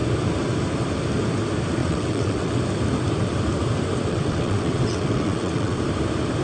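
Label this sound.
rushing water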